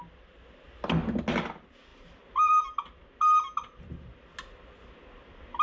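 Rebuilt first-generation Cummins diesel vacuum pump, the cam-and-pushrod type with two diaphragm pods, turned by hand and giving short whistling tones, three of them each under half a second, as it draws air: the sign that the pump is working. Two bursts of handling clatter come about a second in.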